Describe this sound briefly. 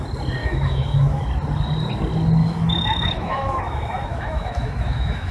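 Crickets chirping at night: a steady high-pitched chirp repeated in short pulses, over a low background rumble.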